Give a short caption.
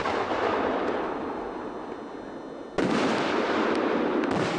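Aerial firework shells bursting.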